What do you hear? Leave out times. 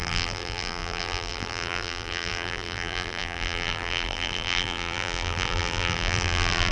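Electric ducted-fan model Viper Jet taking off and flying.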